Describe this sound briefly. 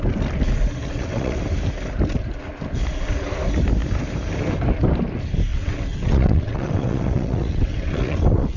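Mountain bike riding down a dry dirt trail: tyres rolling and bumping over the dirt, with wind rushing over the microphone. It is a steady rumble that surges unevenly with the bumps.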